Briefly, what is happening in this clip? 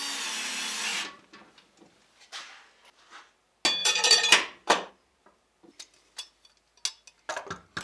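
Cordless drill driving screws through a steel clamp hanger into plywood.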